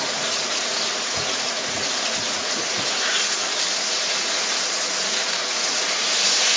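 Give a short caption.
Skinless chicken breasts frying in a little canola oil in a skillet.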